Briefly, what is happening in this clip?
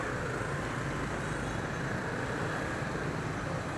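Steady run of several motorcycle and scooter engines with road noise, heard from a scooter riding slowly in a dense pack of motorcycles.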